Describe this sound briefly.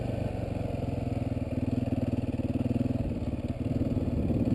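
Dirt bike engine running under load while being ridden.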